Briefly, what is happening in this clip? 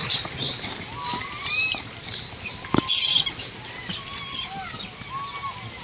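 Many short, arched chirping animal calls repeating throughout.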